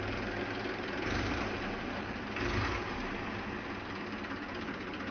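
Massey Ferguson 241 DI tractor's three-cylinder diesel engine running steadily at idle, with two brief louder surges about one and a half and three seconds in. The engine is in good running order: performance is called very good, with no smoke and good oil pressure.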